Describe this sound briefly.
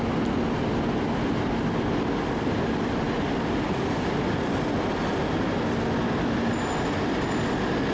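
E2 series 1000 Shinkansen, coupled to an E3 series set, starting out of the station and gathering speed past the platform.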